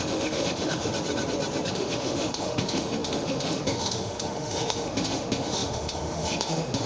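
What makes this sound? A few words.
wok ladle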